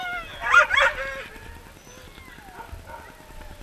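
Sled dogs barking and whining: whines at the start, two sharp barks about a second in, then a long falling whine.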